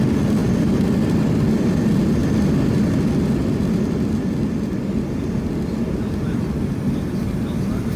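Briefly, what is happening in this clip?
Boeing 737-900 cabin noise during the landing rollout.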